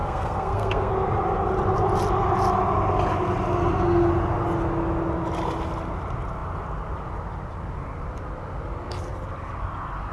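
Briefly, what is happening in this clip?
Road traffic rumbling steadily, with a vehicle passing on the nearby road.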